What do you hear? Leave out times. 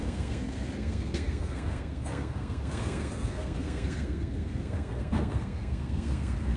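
Freight cars of a CSX train rolling past: a steady low rumble of steel wheels on the rails, with scattered clicks and clacks from the wheels and cars.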